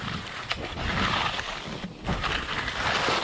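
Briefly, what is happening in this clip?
Skis hissing and scraping through soft snow in surges, with wind buffeting the microphone.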